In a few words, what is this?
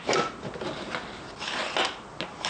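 cordless screwdriver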